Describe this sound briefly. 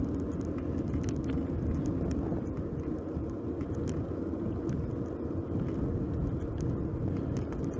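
Giant Cross City 2 bicycle ridden along a road, heard as a steady rumble of wind and road noise on the bike-mounted camera's microphone. Light rattling clicks run throughout from the bike and its camera mount, with a few sharper knocks over bumps.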